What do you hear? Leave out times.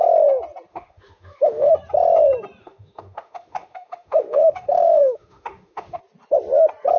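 Spotted dove cooing over and over in its repeated phrase: low coo notes.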